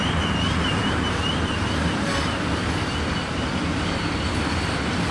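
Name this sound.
freight train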